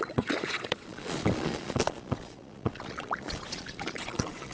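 Water splashing and sloshing at the side of an inflatable boat as a zander is grabbed out of the water by hand. Irregular knocks and rubbing of hands against the boat's rubber tube come through as well.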